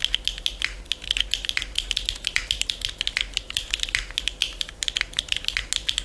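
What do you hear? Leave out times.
Fast continuous typing on a NEO65 gasket-mount mechanical keyboard fitted with stock, factory-lubed HMX Cheese linear switches on an aluminium plate with no foam.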